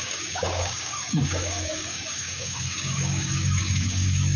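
Steady rush of flowing water with a constant high whine above it, and a brief murmur of a voice about a second in.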